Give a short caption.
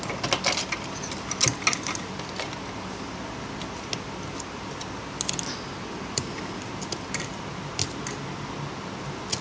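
Scattered small metallic clicks and taps of tweezers and phone parts while an opened iPhone 5 is worked on: its metal shield and display assembly are being lifted off and set down.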